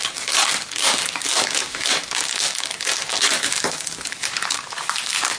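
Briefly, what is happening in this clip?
Clear plastic poster sleeve crinkling as a stack of large paper posters is handled in it.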